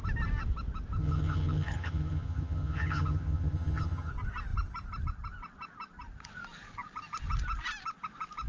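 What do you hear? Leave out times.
Geese honking: many rapid, overlapping honks, with a low rumble throughout.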